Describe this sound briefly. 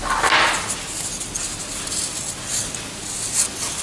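Knocks of a steel watch case and hands against a wooden tabletop while a canvas strap is taken off the watch: five knocks.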